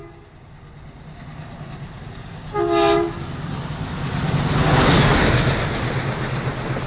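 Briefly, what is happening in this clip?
Two short train-horn blasts.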